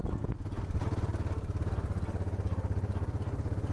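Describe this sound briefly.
Trail motorcycle engine running under way on a dirt track, heard close from the rider's own bike: a steady low drone of rapid firing pulses.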